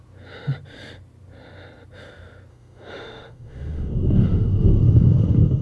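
A frightened boy's quick, shaky breaths and gasps, one after another. About three and a half seconds in, a deep low rumble swells up and becomes the loudest sound.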